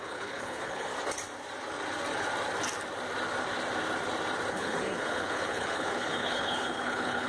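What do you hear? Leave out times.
Engine-driven farm machinery running steadily with a dense mechanical noise.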